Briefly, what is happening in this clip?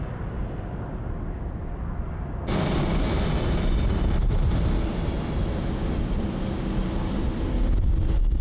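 Jet engines of a Boeing 777 climbing out after takeoff, a loud roar with a whine that slowly falls in pitch as the airliner moves away.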